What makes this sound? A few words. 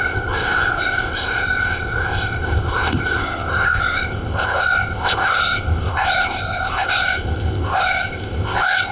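goose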